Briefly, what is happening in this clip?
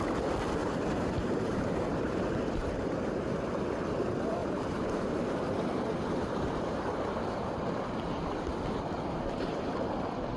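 River whitewater rushing around a kayak running a rapid, with wind buffeting the microphone.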